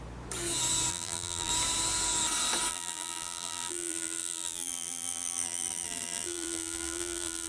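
Small electric motor and gear train of a 1:10 scale RC crawler winch whining steadily as it reels in its steel cable under load. The pitch jumps abruptly a few times and sags once about halfway through.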